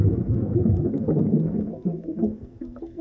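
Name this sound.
underwater water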